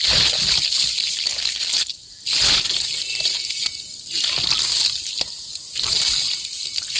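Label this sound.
water slosh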